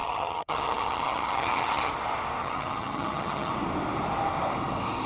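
Shop vacuum running steadily, sucking through a narrow plastic tube fitted to its hose to clear loose debris out of holes in brick mortar joints. The sound cuts out for an instant about half a second in.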